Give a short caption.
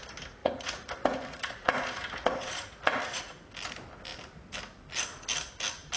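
Hand ratchet wrench clicking in quick runs as it winds out a centre locating screw from a VW Beetle front beam's torsion tube, the screw that holds the torsion bar spring pack in place.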